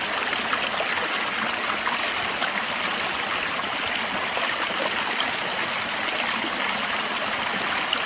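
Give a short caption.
Shallow stream flowing over rocks.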